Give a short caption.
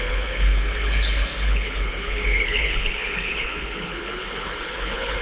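Electric go-kart motor whining under way, its pitch rising and falling again and again as the kart accelerates down the straights and slows into corners, over a heavy low rumble.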